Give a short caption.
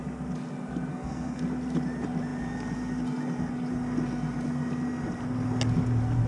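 Boat's outboard motor running steadily under way, with wind rumbling on the microphone.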